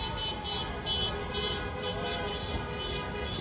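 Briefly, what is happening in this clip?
Many car horns honking at once, long overlapping blasts, in celebration amid street noise.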